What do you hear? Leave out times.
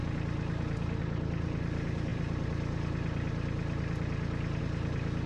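Kubota compact tractor's diesel engine idling steadily.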